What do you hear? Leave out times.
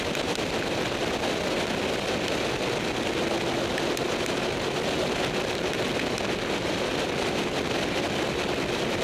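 Onboard sound of a Honda VFR800 motorcycle ridden at steady speed: heavy wind rush on the camera microphone over the engine's drone, whose pitch drifts slightly up and down.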